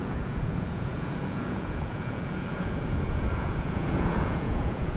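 Jet engines of a Qantas Airbus A380, its Rolls-Royce Trent 900s heard from a distance after landing: a steady jet noise with a faint whine, swelling slightly near the end.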